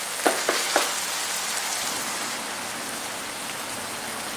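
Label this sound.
frying meat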